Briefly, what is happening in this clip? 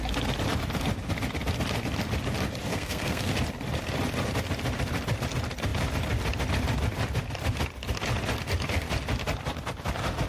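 Charcoal poured from a plastic sack into an earthing pit around the earth rod.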